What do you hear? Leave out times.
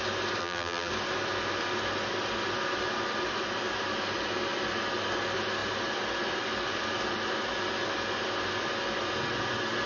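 Large dual-head 3D printer running: a steady whirr of cooling fans and stepper motors, with a low hum that shifts now and then as the print head moves.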